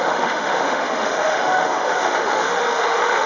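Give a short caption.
Eurocopter EC135 rescue helicopter taking off and climbing overhead: its twin turbine engines, main rotor and Fenestron tail rotor running at take-off power, a loud, steady noise throughout.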